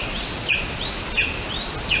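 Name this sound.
eagle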